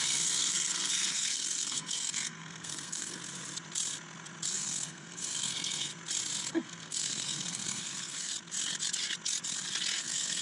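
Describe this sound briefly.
80-grit abrasive paper held against a wood-and-resin vase spinning on a Nova DVR Saturn lathe: a steady sanding hiss, cut off briefly many times as the paper lifts and is pressed on again, over the low hum of the running lathe. This is the coarse sanding that knocks back a coat of shellac.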